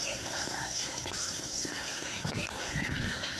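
Footsteps on an unpaved dirt path: irregular scuffing steps with a few sharp clicks, heaviest near the end, over a steady high-pitched hiss.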